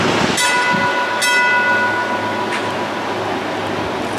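Trolley bell struck twice, under a second apart, each ring hanging on and fading over a couple of seconds, over a low steady background hum.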